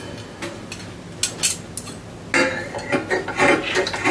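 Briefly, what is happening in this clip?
Fabric scissors snipping through cotton Ankara wax-print fabric folded into four layers, in runs of quick cuts with short pauses between them.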